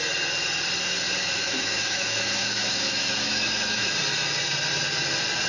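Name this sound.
motor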